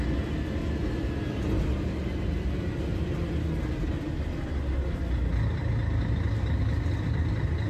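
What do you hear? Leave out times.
Scania L113CRL bus's rear-mounted diesel engine running as the bus drives, heard from inside the passenger cabin with a constant low rumble.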